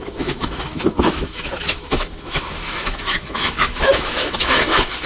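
Toy packaging being opened by hand: cardboard box and clear plastic crackling and rustling in a quick run of clicks and crinkles, with a few sharper snaps about a second in and again about four seconds in.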